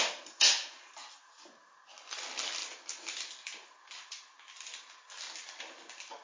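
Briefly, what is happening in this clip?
Cardboard Playmobil advent calendar being handled: irregular rustling and tapping of the box and its paper doors.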